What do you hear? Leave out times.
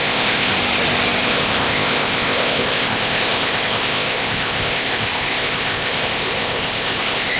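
Steady rush of water from a small stream flowing over rocks.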